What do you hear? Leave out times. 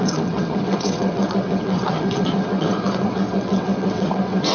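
Hand-eating sounds: fingers mixing and squishing rice and curry on steel plates, with moist chewing and scattered light clicks and knocks against the plates, over a steady low room hum.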